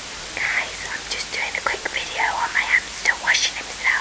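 A person whispering softly, a run of short phrases starting about half a second in.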